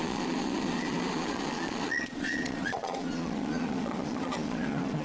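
A steady low mechanical hum, like a motor running, with a few short high chirps a little after one and a half seconds in and a sharp click about two and a half seconds in.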